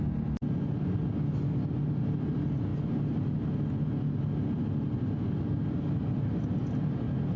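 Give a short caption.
Steady in-cabin noise of an Airbus A350-900 shortly after takeoff: its Rolls-Royce Trent XWB engines and the airflow make an even, low rumble.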